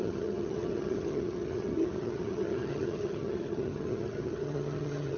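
Steady hum of a large mass of honey bees buzzing around their exposed comb, a disturbed colony during a hive removal.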